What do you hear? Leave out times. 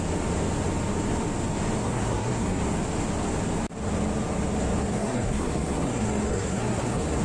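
Loud, steady engine-room noise from other running diesel generator sets and machinery: a continuous low drone with a faint whine over it.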